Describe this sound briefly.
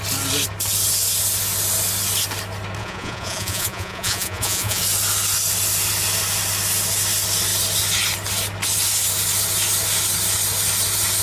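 Metal lathe running steadily with a low hum, while emery paper is held against the spinning metal bar to smooth its finish, giving a hissing scrape. A few short sharp ticks come now and then.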